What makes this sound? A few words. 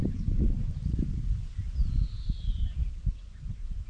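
bird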